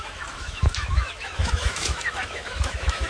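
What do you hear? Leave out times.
A large flock of local free-range chickens clucking and calling all the time.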